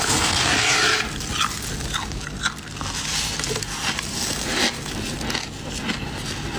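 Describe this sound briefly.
Soft freezer frost being bitten and chewed close to the mouth.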